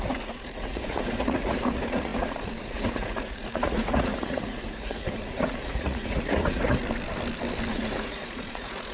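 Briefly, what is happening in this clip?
Mountain bike descending a dirt and rock forest trail: tyres rolling over the ground, with the bike rattling and knocking irregularly over roots and bumps and a steady low hum underneath.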